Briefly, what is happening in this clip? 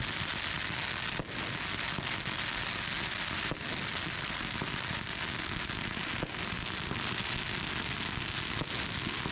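Consumer fireworks going off in a rapid barrage: many pops and bangs of aerial bursts over dense crackling.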